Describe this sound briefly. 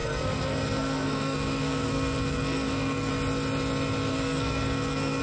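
Two electric fuel pumps running together with a steady electric whine: the in-tank pump feeding the surge tank and a Bosch 044 external pump pushing fuel to the engine.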